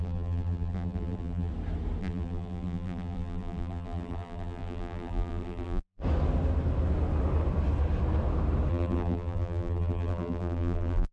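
Steady low engine rumble of motor vehicles, heard from inside a vehicle with a faint hum of an idling engine. The sound cuts out abruptly twice, about six seconds in and near the end, and after the first break the rumble is louder.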